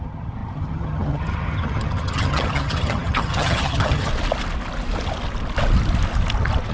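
Bare feet wading and splashing through shallow water, the splashes starting about a second in, over wind rumbling on the microphone.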